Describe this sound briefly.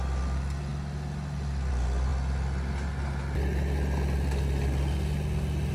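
Heavy diesel engine of earth-moving machinery running steadily, its low engine note shifting a little in pitch.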